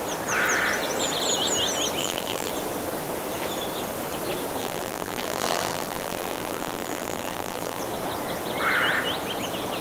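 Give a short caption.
Outdoor woodland ambience: small birds chirping and twittering over a faint steady background hiss, with a few lower calls now and then.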